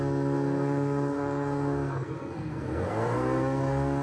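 Outboard motor of a small river boat running steadily. About two seconds in its pitch drops sharply, then climbs back up to the same steady speed within about a second.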